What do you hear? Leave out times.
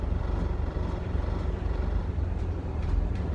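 Steady low vehicle rumble, an even drone with no clear rises or falls.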